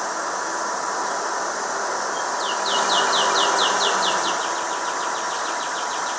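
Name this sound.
songbird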